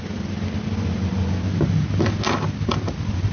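A few light clicks and taps of metal hand-drill parts being handled and fitted together as the cast drive gear goes onto its axle stud. The loudest click comes about two seconds in.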